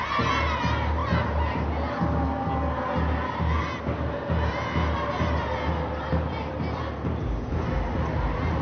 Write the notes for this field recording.
Extremely loud shoutings from scouts, at the end of a very big race called K8strax.